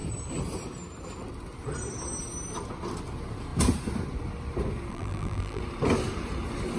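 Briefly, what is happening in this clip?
Automated side-loading garbage truck working at the curb: its diesel engine running and air brakes hissing, with a series of sharp bangs and clatters as the hydraulic arm grabs, lifts and empties the wheeled carts.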